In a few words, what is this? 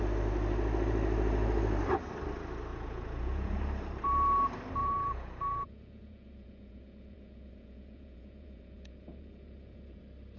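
telehandler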